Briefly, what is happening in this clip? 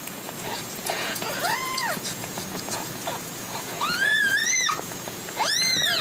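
Newborn kittens mewing.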